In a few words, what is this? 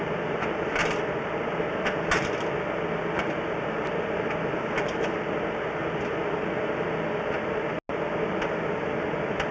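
machine hum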